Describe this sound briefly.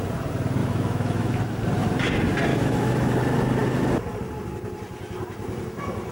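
A motor vehicle's engine runs under road and wind noise while on the move, its note stepping up and down with speed.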